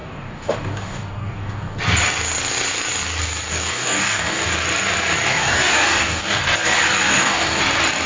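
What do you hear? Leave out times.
Electric hammer drill boring into a tiled wall.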